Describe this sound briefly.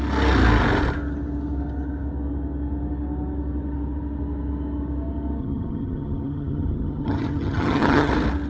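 Excavator-mounted Fecon forestry mulcher running steadily with a constant hum, broken by short loud grinding bursts as its spinning toothed drum bites into a standing tree trunk.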